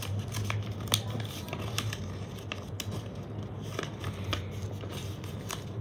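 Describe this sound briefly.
Origami paper being folded and creased by hand: scattered crinkles, rustles and scratches of paper against a wooden tabletop, over a steady low hum.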